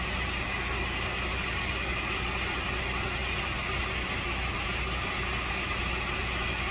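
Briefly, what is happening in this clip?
Vehicle engine idling steadily: a constant low hum under an even wash of noise.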